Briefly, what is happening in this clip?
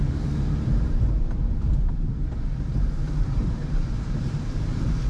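Car driving on wet city streets, heard from inside the cabin: a steady low engine and road rumble whose pitch rises and falls gently with speed, with a few sharp clicks.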